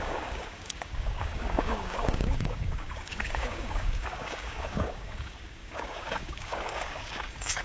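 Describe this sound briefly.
Wind buffeting the microphone.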